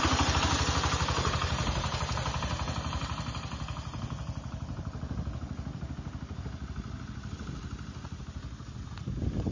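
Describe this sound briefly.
Single-cylinder diesel engine of a Kentavr MB 1010DE-6 walk-behind tractor running under load as it tows a trailer of firewood.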